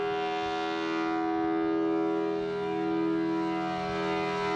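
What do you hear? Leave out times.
Federal Signal Thunderbolt 1000T 4/5-port siren sounding a steady full-alert tone, two notes together as a chord.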